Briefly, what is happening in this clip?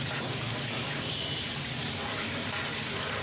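Masala-marinated fish pieces deep-frying in a large wok of hot oil with a steady sizzle. A metal skimmer clinks and scrapes against the pan now and then as the pieces are turned.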